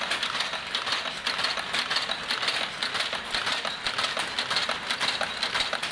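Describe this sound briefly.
Automatic wire-forming machine running at speed while it bends wire into small oval capsule-shaped links, making a fast, even metallic clatter of repeated strokes.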